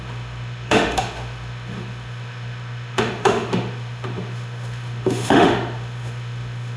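Plastic lid being pressed down onto a plastic bucket: a handful of sharp knocks and snaps, the loudest about five and a half seconds in. A steady low hum runs underneath.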